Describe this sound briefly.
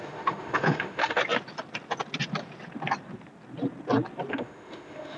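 Western WideOut XL snowplow blade pushing and scraping snow, heard from inside the truck's cab as irregular knocks, clicks and scraping.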